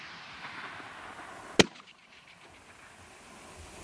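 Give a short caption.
A 500-gram, 9-shot consumer firework cake (World Class 'Migraine') firing its shots.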